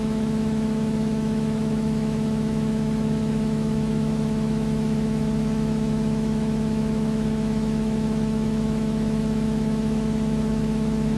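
A steady hum of several fixed tones over an even hiss, unchanging throughout, with no swell or change in pitch as the aircraft pass: the background noise of a silent cinefilm transfer rather than the sound of the planes.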